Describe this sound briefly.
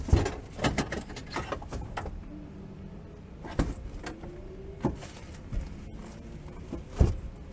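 Scattered knocks, taps and clicks come at irregular intervals.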